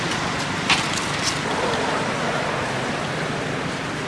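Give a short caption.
Motor traffic: a motorbike engine swells past.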